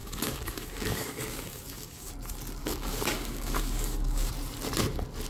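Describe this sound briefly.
Packaging handled by hand: cardboard flaps, crumpled packing paper and thin plastic and tissue wrap rustling, crinkling and tearing.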